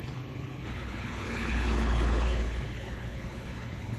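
A road vehicle passing close by on the street, its engine and tyre noise swelling to a peak about two seconds in and then fading.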